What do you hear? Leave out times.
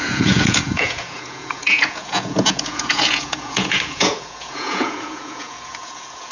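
Small metal tools and tiny butane-lighter parts clicking and tapping against each other and the bench, in scattered light taps with a few short clusters, as a small O-ring is worked onto the lighter's valve part.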